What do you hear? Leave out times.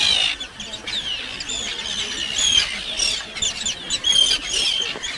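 A large flock of seabirds calling overhead: many shrill, overlapping calls, each a short falling cry, without a break.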